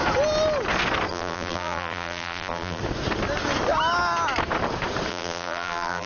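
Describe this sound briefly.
Riders screaming and whooping over the loud rush of wind on the microphone and the rumble of a steel-on-wood hybrid roller coaster train running the track.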